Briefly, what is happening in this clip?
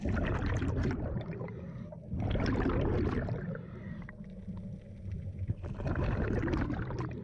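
A scuba diver breathing through a regulator, heard underwater.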